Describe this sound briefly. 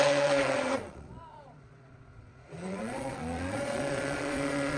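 Two-stroke snowmobile engine on a 2024 Polaris 9R, revved up and down over and over as the rider works the throttle through deep powder.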